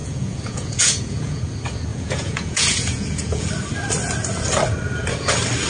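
A machete chopping into a banana plant's stem: about six separate strikes at irregular intervals, the loudest about two and a half seconds in.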